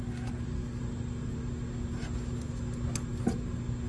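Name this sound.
machine hum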